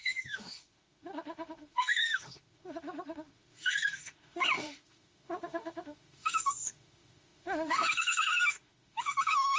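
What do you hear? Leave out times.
Dog whining in a run of about ten short pitched cries, the last two longer and drawn out. It is whining to be taken out.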